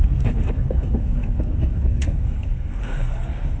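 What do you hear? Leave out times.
Car running on the road, heard from inside the cabin as a steady low rumble of engine and tyres.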